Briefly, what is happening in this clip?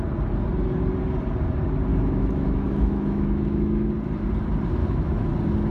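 Car engine heard from inside the cabin while lapping a race circuit, its note rising as it accelerates and dropping off several times on lifts and braking, over steady road and wind noise.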